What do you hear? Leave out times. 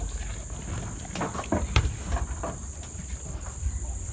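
Goats tearing at and chewing leafy awar-awar branches: rustling leaves and irregular crackles and snaps of stems, over a steady high-pitched drone.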